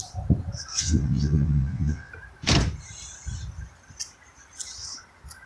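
The driver's door of a 2011 Volkswagen Tiguan shut with one sharp, loud thump nearly two and a half seconds in, after a couple of seconds of shuffling and rustling, with a few light clicks after it.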